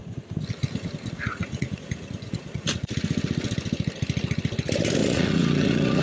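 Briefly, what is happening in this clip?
Gasoline snowblower engine running.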